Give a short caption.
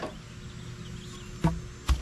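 Irregular knocks, clicks and clattering from hands working on a car's front end, handling the loosened bumper and body panels.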